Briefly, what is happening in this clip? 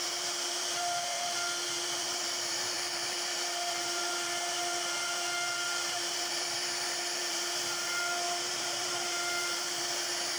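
CNC router spindle running at high speed with a steady whine while its bit carves a relief pattern into a wood panel, the cutting adding a constant hiss.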